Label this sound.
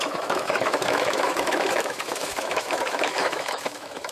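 pouring oil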